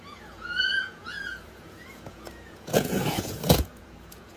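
A puppy whining in short high cries that bend up and down during the first second and a half. About three seconds in comes a loud scratchy rasp as a knife slices through the packing tape on a cardboard box.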